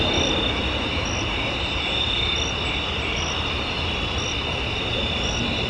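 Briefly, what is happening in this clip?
Night chorus of crickets trilling steadily, with a faint regular pulse of higher chirps.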